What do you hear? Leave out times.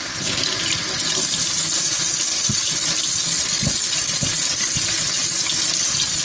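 Kitchen tap running into a stainless steel sink, the stream splashing as a hand rinses and wipes the basin. The splash dips in loudness several times as the hand moves in and out of the stream.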